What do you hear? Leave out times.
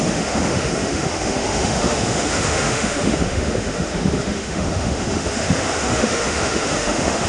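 Surf breaking and washing ashore, a steady roar of waves, with wind buffeting the microphone.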